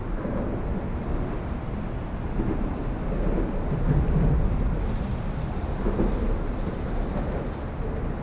中山區新庄里, Taipei City - beneath the freeway lanes
Standing beneath the freeway lanes, Sound from highway traffic, Traffic Sound, Sound from highway, Aircraft flying through, Birds singing, Binaural recordings, Zoom H4n+ Soundman OKM II